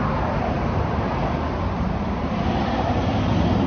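Steady outdoor background noise: a low rumble with hiss, even throughout.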